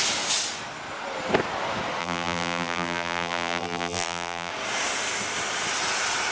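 Articulated New York City transit bus driving past close by, its engine and tyres making a steady noise, with short hisses and a sharp knock about a second in; it grows louder near the end.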